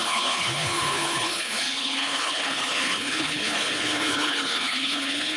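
Radio-controlled racing boats running at full speed. Several motor notes overlap, their pitches shifting as the boats pass.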